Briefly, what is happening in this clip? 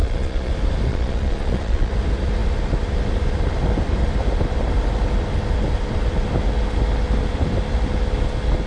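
Car driving along a road, heard through a GoPro mounted on the car: a heavy low rumble of road and wind noise with a steady engine hum that drifts slightly in pitch.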